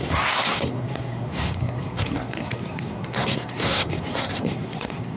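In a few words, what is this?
tortoise eating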